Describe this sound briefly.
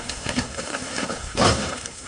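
A small motorbike engine putters in a rapid, even low beat as it rides up.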